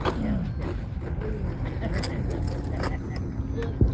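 Wind rumbling on the microphone, with faint distant voices.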